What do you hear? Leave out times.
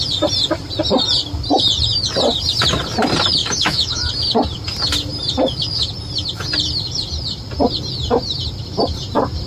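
Chickens calling: a dense, continuous stream of short high peeping chirps, with a few lower clucks and scattered soft taps mixed in.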